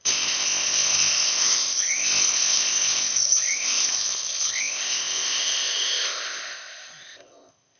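Electric carving knife running as it cuts through mattress foam: it switches on suddenly with a steady high whine, its pitch dips and climbs back three times in the middle, then it winds down and stops.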